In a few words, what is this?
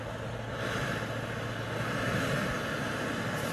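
cooking utensils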